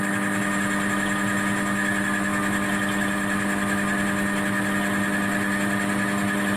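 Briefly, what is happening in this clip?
CNC lathe running through a turning cycle: a steady hum of several tones from the spindle drive and feed motor.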